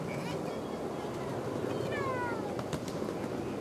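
Ride-on miniature train running along its track with a steady rumble, and a few light clicks. About halfway through comes a short high squeal that falls in pitch.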